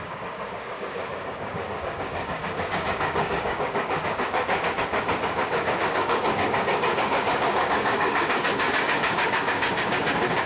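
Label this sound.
steam locomotive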